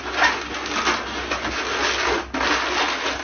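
Inflated latex modelling balloon being squeezed and pressed together by hand, the rubber rubbing on itself and on the hands in a dense run of small crackles that fades out just before the end.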